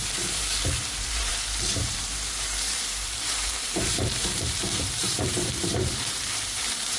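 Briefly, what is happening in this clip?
Grated radish and flaked rohu fish sizzling in a frying pan as a spatula stirs and scrapes them.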